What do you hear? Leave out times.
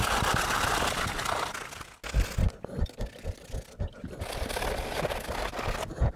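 Stiff wheel brush scrubbing the bare aluminium of a Volvo B5254T engine block wet with acid aluminium cleaner, bristles scraping in spells of strokes.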